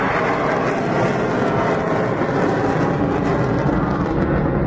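Military jet flying past overhead, its engine noise a loud, steady roar.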